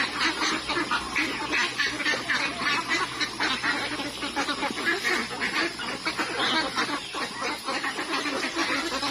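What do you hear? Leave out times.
A large flock of domestic ducks quacking continuously, many birds calling over one another at once.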